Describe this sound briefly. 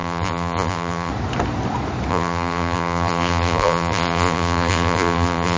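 Scattered small clicks and ticks as a plastic packing strap is worked back and forth under a car's hood emblem, trying to pop it off its retaining pins.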